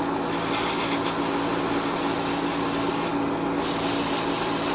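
Iwata Neo airbrush hissing steadily as it sprays light green paint onto a small plastic model part. The hiss breaks off briefly twice, at the start and about three seconds in, as the trigger is let off, over a steady low hum.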